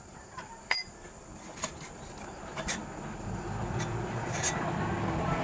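Light metallic clinks and taps as the finned aluminium cylinder block of a Honda Revo engine is worked off its piston and studs. A low rumbling background noise slowly builds from about halfway through.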